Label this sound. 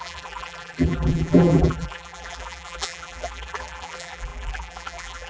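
handling noise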